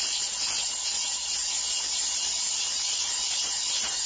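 Bench grinder's abrasive wheel grinding the steel of a sawmill bandsaw blade, a steady, high, hissing grind over the faint hum of the spinning wheel. This is the blade being ground as part of preparing it for joining.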